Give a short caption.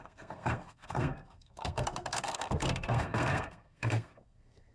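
Handling noise from the metal chassis and modules of a Wandel & Goltermann RME-4 receiver: an irregular run of clicks, knocks and rattles of metal and plastic parts.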